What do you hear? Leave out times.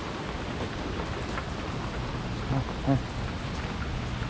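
Steady heavy typhoon rain falling: a constant, even hiss.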